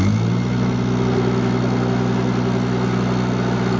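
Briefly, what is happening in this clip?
A narrowboat's engine running under way, with wash churning behind the boat.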